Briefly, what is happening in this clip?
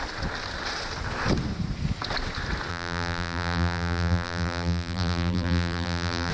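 Wind rushing over an action camera's microphone as a Trek Slash 9.8 mountain bike rides fast down a dirt trail, with tyre roar and a steady run of bumps and rattles from the bike over rough ground.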